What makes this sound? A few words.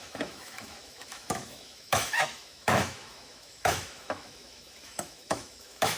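chopping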